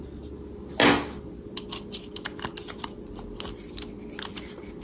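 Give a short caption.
A T10 Torx screwdriver turning small screws to fasten handle scales onto a fixed-blade knife.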